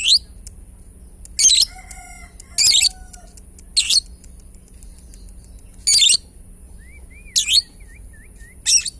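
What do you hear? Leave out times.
Lovebird giving the 'ngetik' (typing) call.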